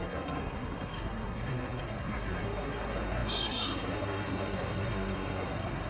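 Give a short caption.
Street traffic: a steady low rumble of passing vehicles.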